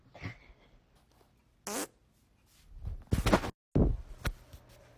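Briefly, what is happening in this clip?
A string of separate human farts, one after another with abrupt cuts between them.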